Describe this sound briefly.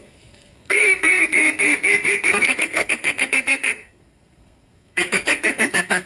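Duck call blown in mallard quacks: a few single quacks.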